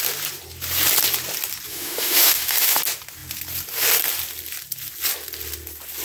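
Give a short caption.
Footsteps and brushing through dense forest undergrowth.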